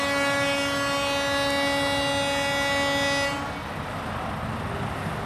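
A vehicle horn sounding one long, steady blast of about three and a half seconds that cuts off sharply, over the steady noise of idling traffic.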